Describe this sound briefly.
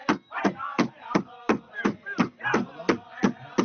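Powwow drum group.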